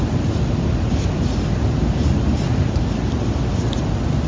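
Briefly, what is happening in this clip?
Pokémon trading cards being sorted by hand: faint slides and flicks of card against card, over a low steady background hum.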